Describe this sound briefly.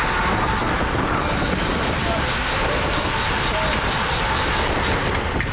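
Wind rushing over the microphone of a bicycle-mounted action camera at race speed, mixed with tyre and road noise from the pack of racing bicycles. A steady high hum runs underneath.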